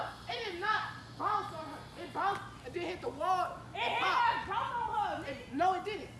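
Young people's voices talking and calling out to each other during play, with no clear words.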